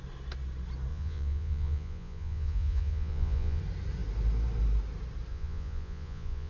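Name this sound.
vehicle cab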